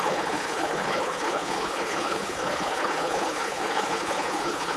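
Handheld Bernzomatic propane torch burning with a steady hiss, its flame passed over freshly poured epoxy glaze coat to pop the air bubbles.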